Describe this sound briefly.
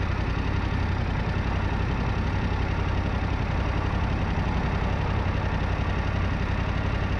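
Yamaha Ténéré 700's parallel-twin engine idling steadily while the bike stands stopped.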